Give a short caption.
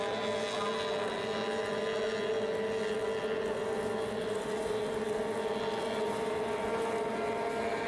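Several J-class hydroplane outboard engines running at racing speed, a steady high-pitched buzz of overlapping engine notes whose pitches drift slightly as the boats run the course.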